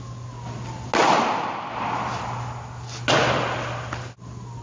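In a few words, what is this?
baseball mitt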